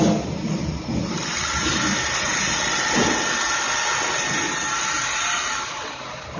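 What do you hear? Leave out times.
Automatic potato weighing and bagging line running: a continuous machine rattle and hum.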